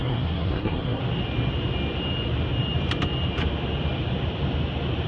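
Steady rushing noise of a touchless car wash's water jets and equipment working over the car, heard from inside the cabin, with three short clicks a little after two and a half seconds in.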